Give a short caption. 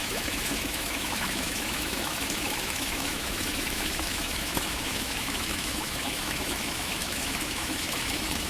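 Water fountain splashing and trickling steadily, with a couple of slightly louder splashes along the way.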